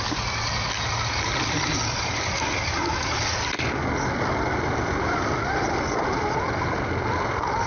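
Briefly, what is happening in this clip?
Axial Deadbolt RC crawler's electric motor and drivetrain whining as it crawls, the pitch wavering up and down with the throttle, with a few faint knocks as the tires climb over the ground and logs.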